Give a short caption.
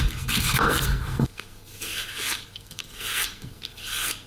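Kitchen knife cutting a mango and small stone fruit on a plastic cutting board: a run of sharp knocks.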